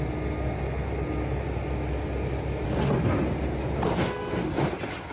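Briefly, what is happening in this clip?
A vehicle engine running steadily with a low rumble.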